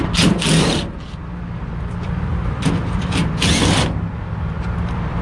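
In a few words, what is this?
impact driver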